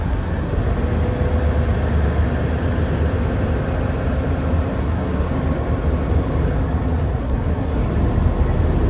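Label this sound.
truck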